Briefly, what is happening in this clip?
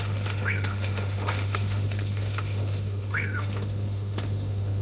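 Fish frying in hot fat, a steady sizzle with scattered crackles.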